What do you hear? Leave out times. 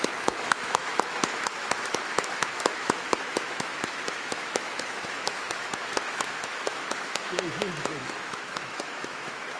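Audience applauding.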